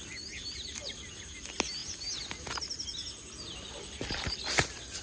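Small birds chirping and twittering steadily in the background, with a couple of sharp clicks and then a short burst of louder rustling and knocks about three and a half seconds in, from handling close to the microphone.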